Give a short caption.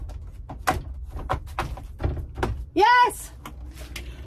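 Plastic clicks and knocks as the inner frame of a Dometic Mini Heki skylight is pushed and worked into place overhead, interrupted by short effortful vocal cries and a held hum.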